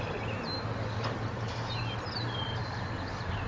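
Outdoor ambience: small birds chirping now and then in short, quick notes over a steady low hum and a background hiss.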